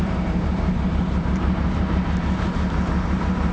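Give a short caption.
Docked cruise ship's machinery running.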